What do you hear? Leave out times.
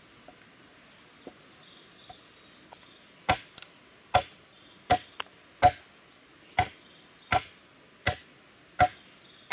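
Machete chopping into a wooden pole laid on a log.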